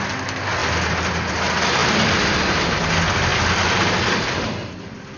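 Textile yarn-winding machinery running: threads drawn off a rack of spools with a steady whir and faint rapid rattle, fading out about four and a half seconds in.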